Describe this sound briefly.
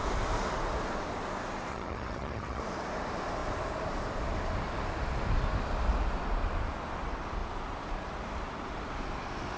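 Road traffic on a city street.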